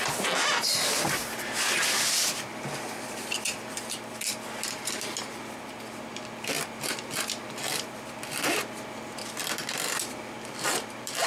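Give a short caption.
Light scraping and rubbing of a small hand tool on a diamond-painting canvas and its plastic cover film, with scattered sharp clicks and taps.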